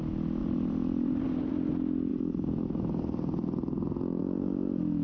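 Honda MetRuck scooter's engine running while riding at road speed, with low wind rumble on the microphone. The engine note wavers in the middle and settles slightly lower near the end.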